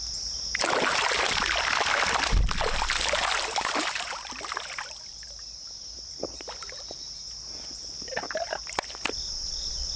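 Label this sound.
water splash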